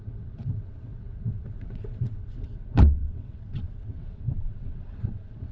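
A person climbing into the back seat of a Jeep, with light knocks and rustling over a low rumble of the car. There is one loud thump about two and a half seconds in as the rear door shuts.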